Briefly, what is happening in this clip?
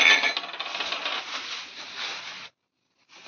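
A sharp metallic clink.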